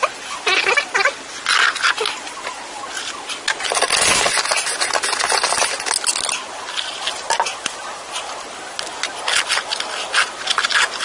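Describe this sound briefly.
Sandy mortar being scooped and worked by hand in a bucket.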